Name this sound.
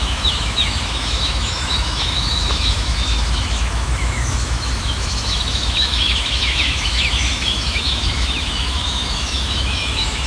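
birds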